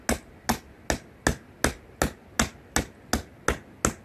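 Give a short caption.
Hatchet chopping a wooden spoon blank on a chopping block.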